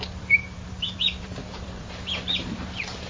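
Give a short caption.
Young chickens cheeping in a brooder: many short, high chirps all through.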